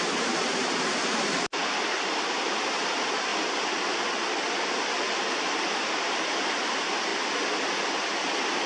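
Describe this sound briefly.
Mountain creek rushing over rocks, a steady rush of water.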